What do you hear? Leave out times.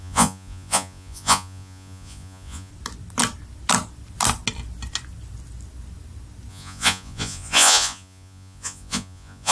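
Homemade over-boraxed slime being squished and poked by hand, giving irregular sharp clicks and pops.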